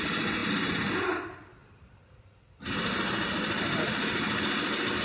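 Toyota Land Cruiser Prado engine running with a newly fitted timing belt. It cuts out and dies away about one and a half seconds in, then is running again, starting suddenly near the three-second mark.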